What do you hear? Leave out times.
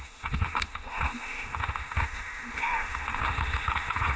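Wheels rattling and rumbling over a rough, wet gravel track as a dog pulls the rig downhill, with sharp jolts over bumps and wind buffeting the microphone.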